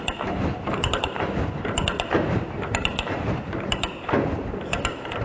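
Hand ratchet die stock cutting threads on a steel pipe: a short run of ratchet clicks about once a second as the handle swings back and forth, with a rough scraping between.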